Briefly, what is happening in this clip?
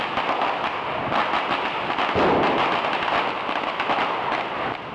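Firecrackers going off on a road in a dense, continuous crackle of rapid small bangs.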